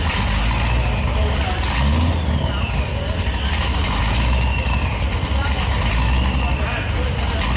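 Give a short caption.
Procharger-supercharged Corvette C7 Z06 V8 running steadily, with voices in the background.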